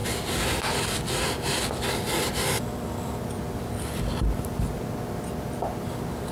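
Kitchen knife cutting a sugared puff pastry sheet on a bamboo cutting board. It starts with a run of about six rasping strokes, then gives two soft knocks as the blade meets the board.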